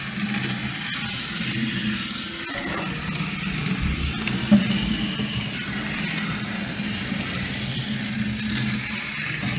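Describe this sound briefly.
Z-scale model tram on a Rokuhan Shorty motor chassis running on the layout's track: a steady low hum under an even hiss.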